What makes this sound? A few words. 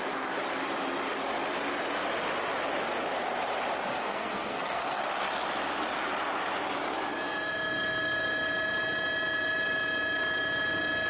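helicopter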